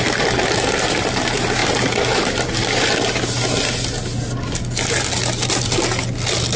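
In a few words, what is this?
paper bag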